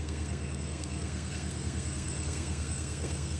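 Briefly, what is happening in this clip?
EMD diesel-electric locomotive approaching with a freight train, its steady low engine drone growing louder as it nears.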